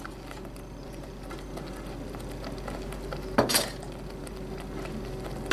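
Barbecue sauce base simmering steadily in a pot, sizzling and bubbling while a silicone spatula stirs it. A brief louder knock comes about three seconds in, with two more near the end.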